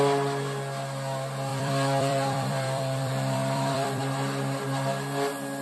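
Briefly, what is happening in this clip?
Electric random orbital sander running steadily with a humming motor, its pad sanding old paint off a steel VW Beetle decklid.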